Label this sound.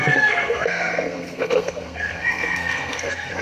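rooster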